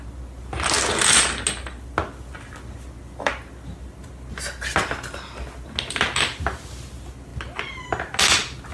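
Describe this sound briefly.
Domino tiles clicking and clattering as they are handled, picked from a loose pile and set down: irregular separate sharp clicks.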